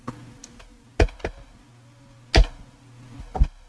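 About five separate sharp clicks from a computer keyboard and mouse, spread out with quiet gaps between them.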